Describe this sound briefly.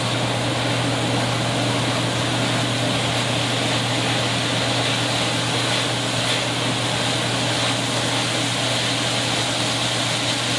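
Ground meat frying in a cast iron skillet, a steady sizzling hiss as its juices cook off, over a steady low hum.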